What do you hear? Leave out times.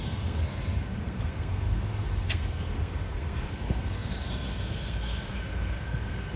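Outdoor ambience: a steady low rumble with a few faint, short bird chirps and a couple of sharp clicks.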